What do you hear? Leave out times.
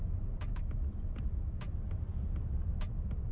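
An intercity coach on the road: a loud, steady low rumble of engine and tyres, with frequent short sharp clicks and rattles scattered through it.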